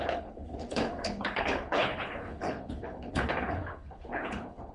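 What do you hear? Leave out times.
Foosball table in play: the ball and the players' figures knocking and clacking against each other and the table in quick, irregular strikes, some louder than others.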